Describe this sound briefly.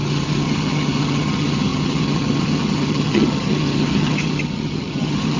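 Small gasoline engine of a hydraulic power unit for rescue tools (spreaders and cutters), running steadily.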